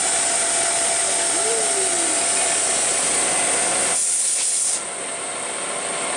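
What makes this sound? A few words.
milling machine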